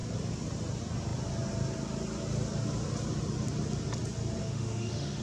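Steady low background rumble, with a short high call falling in pitch near the end.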